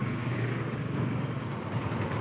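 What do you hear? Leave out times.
Street traffic.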